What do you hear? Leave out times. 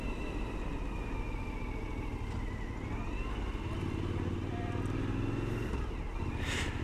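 Motorcycle engine running steadily at low riding speed, heard close from the bike.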